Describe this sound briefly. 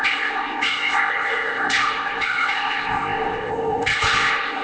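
Several church bells swung full circle on their wooden headstocks in the Spanish volteo style, all ringing together.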